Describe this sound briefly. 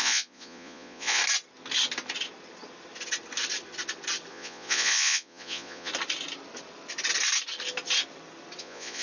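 DeWalt cordless impact driver driving 2-inch screws into pine 2x4 framing, rattling in repeated short bursts with pauses between screws.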